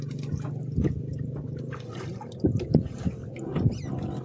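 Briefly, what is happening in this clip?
Water dripping and splashing off a wet fishing net as it is hauled up by hand, with scattered small splashes and knocks. A steady low hum runs underneath.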